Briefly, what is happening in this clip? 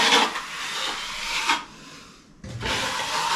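Sponge float rubbing over freshly applied cement render to fine down the surface.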